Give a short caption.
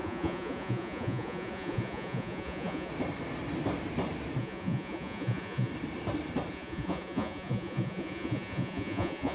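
A Dutch NS electric locomotive of the 1600/1700/1800 family passing along the platform.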